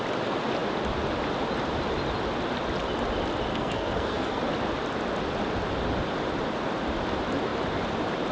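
Steady rush of a river flowing over a gravel bed.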